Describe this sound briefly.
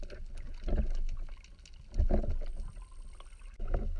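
Underwater sound of a speargun.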